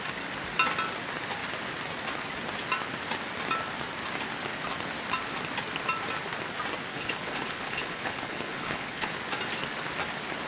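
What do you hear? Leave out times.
Dense, steady crackling hiss, like frying, with scattered clicks.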